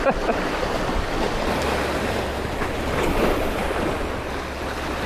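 Choppy sea waves washing against jetty rocks, with wind buffeting the microphone: a steady rushing noise.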